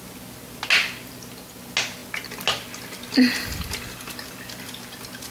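About four sharp, drip-like clicks in the first three and a half seconds, the first the loudest, from water dripping inside a pair of plastic bottles joined neck to neck. Faint room tone between them.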